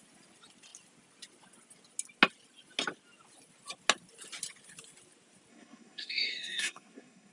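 Light clicks and taps of a steel square being set down and shifted on a wooden plank during pencil marking, a few sharp knocks a second or two apart. Near the end, a short chirp lasting under a second.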